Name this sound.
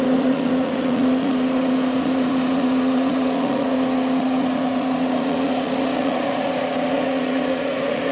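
diesel pickup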